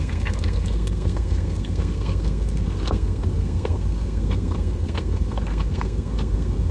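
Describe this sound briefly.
Close-up eating sounds of a breaded fried chicken sandwich: bites and chewing with many small crunches and clicks, over a steady low hum.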